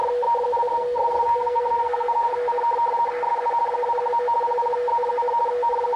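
ICOM IC-720A shortwave receiver playing an RTTY teleprinter signal: two steady tones about 450 Hz apart that switch back and forth rapidly in the warbling pattern of frequency-shift keying. The signal is a weather bulletin being decoded as it comes in.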